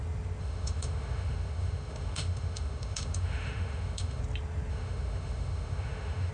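Small sharp clicks and taps from fingers working the antenna's tiny U.FL connector onto its socket on the Caddx Vista's circuit board. There are about six separate clicks, the loudest about two seconds in, over a low steady hum.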